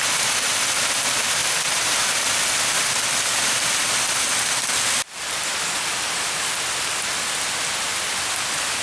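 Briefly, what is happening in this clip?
Steady rain falling on rainforest foliage, with a high steady whine in some stretches. The sound cuts out briefly several times where the shots change.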